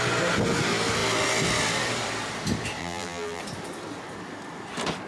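A motor vehicle driving past, its noise swelling to a peak about one and a half seconds in and then fading away, with a few light knocks along the way.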